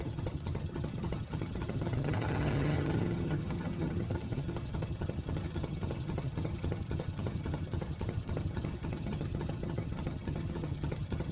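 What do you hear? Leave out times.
1971 Harley-Davidson Sportster XLCH Ironhead's air-cooled V-twin being kick-started.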